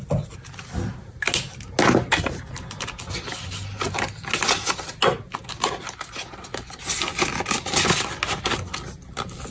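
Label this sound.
plastic pouch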